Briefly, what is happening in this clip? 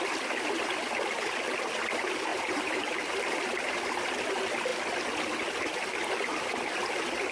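Small stream trickling and babbling steadily as it runs through a rock pool in a stream bed.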